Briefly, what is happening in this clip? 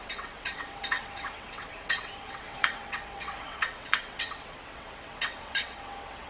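A metal utensil stirring minced garlic, lemon zest and lemon juice in a small glass bowl, clinking against the glass.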